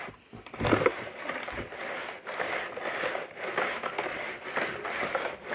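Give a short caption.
Washing machine running its wash action, a fast, rhythmic rubbing and churning.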